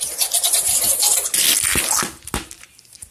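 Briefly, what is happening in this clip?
Scratchy rubbing with many small clicks, typical of fingers and a phone handled right against the recording microphone.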